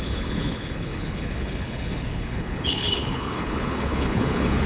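Wind rumbling on a handlebar-mounted camera's microphone as the bicycle rides along a street with light traffic, with a short high squeal about three seconds in.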